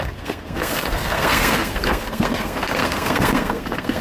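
Stiff new sailcloth of a genoa crackling and rustling as it is handled and pulled about.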